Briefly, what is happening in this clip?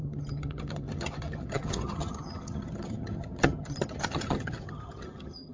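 Scattered plastic clicks and knocks as a latched wiring connector is pressed, worked loose and pulled up off a washing machine's control board.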